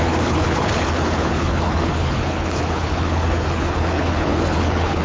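Steady outdoor noise by the sea: a constant low rumble under an even hiss of wind and water.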